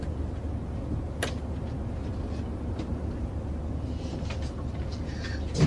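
Steady low drone of an airliner cabin, with a single sharp click about one and a half seconds in and light clicks and rustling building up near the end.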